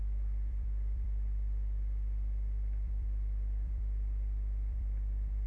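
Steady low electrical hum with a faint hiss, the recording's background noise, with nothing else over it.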